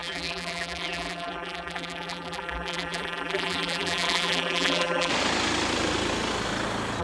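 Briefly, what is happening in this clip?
Birds chirping over a soft outdoor hiss.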